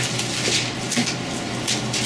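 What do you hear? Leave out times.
Thin Bible pages rustling and flicking as they are leafed through, in quick irregular strokes, over a steady low hum.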